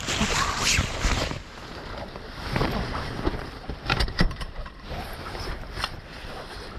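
Rustling and knocking as a fishing umbrella and its metal pole are handled against dry reeds, with a cluster of sharp clicks about three and a half seconds in.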